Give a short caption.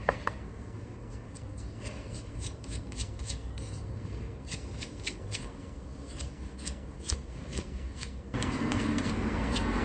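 A wide steel putty knife scrapes and mixes body filler on a steel plate in quick, repeated strokes.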